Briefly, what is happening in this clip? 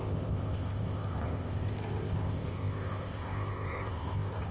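Engine of a slow-moving vehicle running steadily, its pitch drifting slowly up and down, with heavy wind rumble on the microphone.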